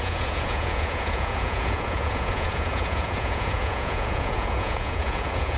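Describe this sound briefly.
Freefall wind rushing past a helmet-mounted camera's microphone: a loud, steady rumble and hiss of air buffeting the mic that does not let up.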